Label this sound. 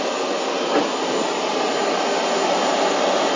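car wash blower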